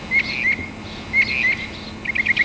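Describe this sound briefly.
A songbird singing short whistled phrases, repeating each many times before switching to another.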